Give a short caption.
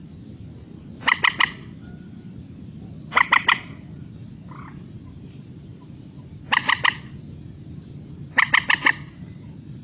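Mandar, a rail-family marsh bird, calling.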